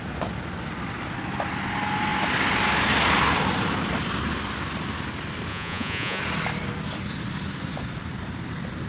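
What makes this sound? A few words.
engine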